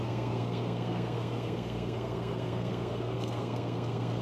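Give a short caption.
Car ferry's diesel engines maneuvering as the ship backs in to berth.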